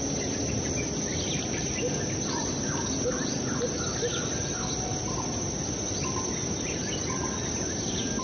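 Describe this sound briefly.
Kalimantan rainforest ambience: a steady high insect drone over a faint low hum, with scattered bird chirps.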